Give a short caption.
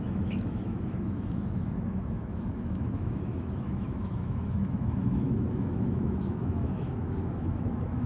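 Wind buffeting the microphone outdoors: a steady, fluttering low rumble with no pitched tone in it.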